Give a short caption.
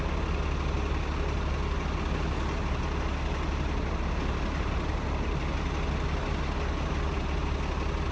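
A bus engine running with a steady low hum.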